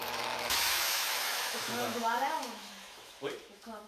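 Electric drill running as it bores into the wall for a screw, stopping about a second in.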